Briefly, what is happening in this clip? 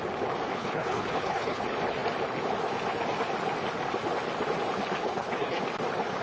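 Volcanic hot spring boiling hard at a vent, water churning and spattering steadily with a hiss of steam.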